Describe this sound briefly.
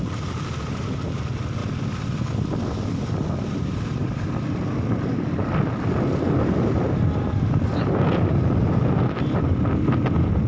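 Motorcycle riding along a road: wind buffeting the microphone over the steady sound of the engine running.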